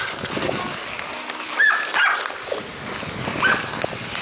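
Clear, thick lake ice singing and twanging: a few short, high pings, each a sharp crack with a brief whistling ring, spaced irregularly over a low scraping hiss.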